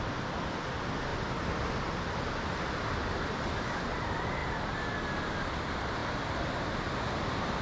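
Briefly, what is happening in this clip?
Steady wash of ocean surf breaking against rocks and the foot of the sea cliffs below, mixed with wind on the microphone.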